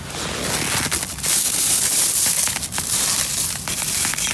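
Rustling, crinkling noise with a few light clicks, loudest from about one and a half to two and a half seconds in.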